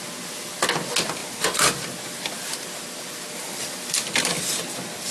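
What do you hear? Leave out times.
Scattered light clicks and taps of a hard drive's plastic hot-swap tray being handled and slid into a drive bay of an Acer Aspire easyStore server. The clicks come irregularly.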